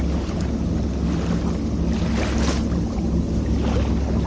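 A boat's motor running steadily, with a noisy hiss of wind and water over it.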